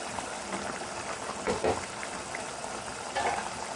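Coconut kurma gravy boiling hard in an open pan: a steady bubbling, with a couple of short sharp pops a little under two seconds in.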